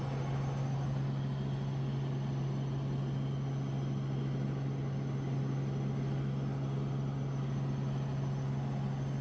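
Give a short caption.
Helicopter in flight heard from inside the cabin: a steady engine and rotor drone with a strong low hum and several steady higher tones over a constant rush.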